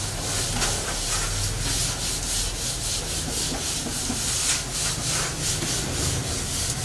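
Whiteboard eraser rubbing across a whiteboard in faint, repeated back-and-forth swipes as the board is wiped clean.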